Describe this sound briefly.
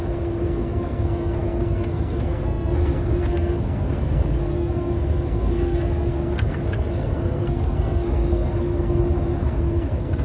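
Engine and road noise heard inside a truck's cab while driving: a steady low rumble with a steady hum running through it that drops out briefly now and then.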